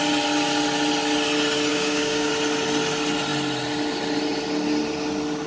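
Freshly rebuilt Rexroth A10VO71 axial piston hydraulic pump running on an electric-motor test bench under load: a steady whine with a hiss of oil through the loading valve, easing slightly near the end as the test pressure is let down from 160 bar.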